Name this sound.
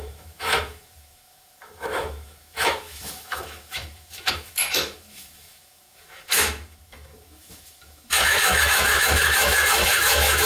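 woodworking tools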